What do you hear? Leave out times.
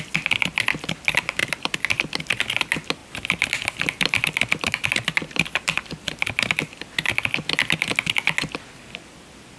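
Typing on a FancyAlice66 mechanical keyboard with stock pre-lubed Gateron North Pole linear switches, lubed screw-in stabilizers and transparent PC keycaps: a fast, continuous run of keystrokes with a few short pauses.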